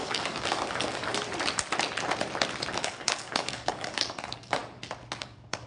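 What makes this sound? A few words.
applause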